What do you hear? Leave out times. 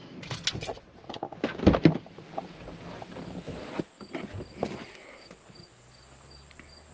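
Someone getting out of a pickup truck cab.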